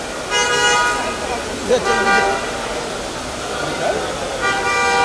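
Car horns honking three times, each honk a steady tone under a second long, over crowd chatter and traffic noise.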